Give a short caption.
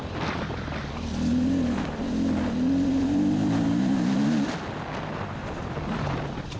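KTM 250 EXC-F enduro bike's single-cylinder four-stroke engine running under the rider, its revs rising and falling with the throttle.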